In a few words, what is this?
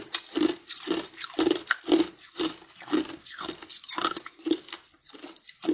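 ice eating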